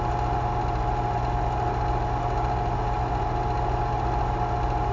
Sound effects > Other mechanisms, engines, machines
COMAv-Blue Snowball Microphone, MCU Projector, Film, 8mm, Super 8, Switch On, Run, Off Nicholas Judy TDC
Bell and Howell 8mm-Super 8 film projector switching on, running and switching off.
Blue-Snowball, fan, film, projector, run, switch-off